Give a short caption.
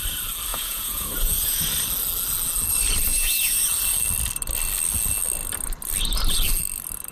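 Spinning reel's drag clicking out line in several bursts as a hooked bass runs hard against 6 lb line.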